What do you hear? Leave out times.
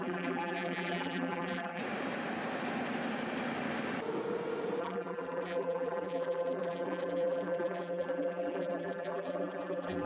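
Metro train running with rumble and a motor whine.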